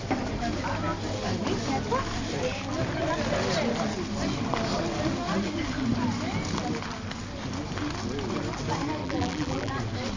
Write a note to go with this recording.
I'm standing in the middle of a small green market place. People cricle round the stools of local products...